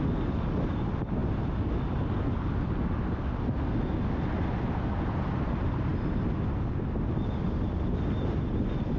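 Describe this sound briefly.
Car driving: a steady rumble of tyre, road and wind noise, with no speech.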